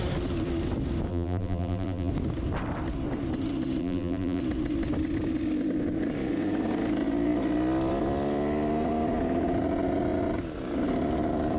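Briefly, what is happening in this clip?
Two-stroke engine of a Derbi Senda fitted with a Stage6 88cc cylinder kit, running under way with a steady note.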